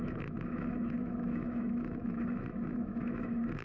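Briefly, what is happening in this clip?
A bicycle riding along a paved street: a steady hum whose pitch drifts slowly lower as the bike slows, with scattered ticks and rattles.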